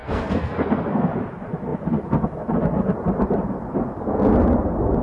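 Thunder rumbling, loud and rolling, with crackles through the middle and a fresh swell near the end.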